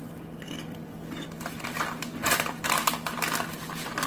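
Crispy Ritz Crisp & Thins chips being crunched while eaten, with the foil-lined chip bag crinkling: irregular crackly crunches and rustles starting about one and a half seconds in and getting busier toward the end.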